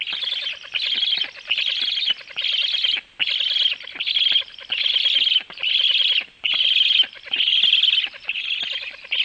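Black stork nestlings giving a steady run of high begging calls, about thirteen in a row, each about half a second long with short breaks between.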